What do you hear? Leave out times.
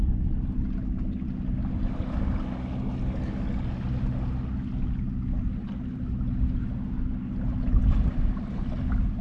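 Steady low engine drone with a rushing noise over it.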